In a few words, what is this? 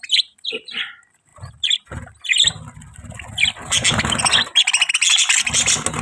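budgie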